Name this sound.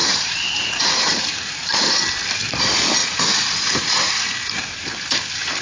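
hoe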